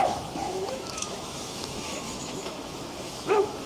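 A dog barking: two short barks in quick succession at the start and one more near the end, over low crowd murmur.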